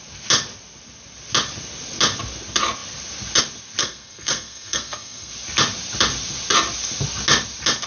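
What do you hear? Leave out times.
Kitchen knife chopping white button mushrooms on a wooden surface.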